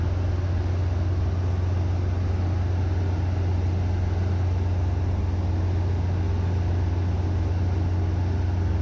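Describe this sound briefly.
Steady low drone of ship engine-room machinery, a deep hum with a few fainter steady tones above it, heard from inside the main engine's crankcase.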